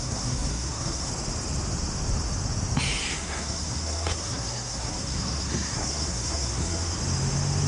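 Steady high-pitched drone of insects, with a low rumble underneath and a couple of short clicks about two and a half and four seconds in.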